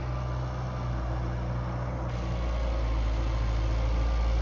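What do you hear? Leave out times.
Diesel engine of a D21P bulldozer running steadily while it works, its note stepping up and down a few times as the throttle or load changes.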